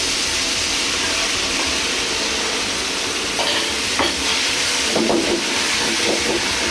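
Seasoning sauce of soy sauce, sake, oyster sauce and water hitting a hot wok and sizzling in a steady hiss as it boils off in steam. A metal ladle scrapes and knocks against the wok a few times in the second half as the ingredients are stirred.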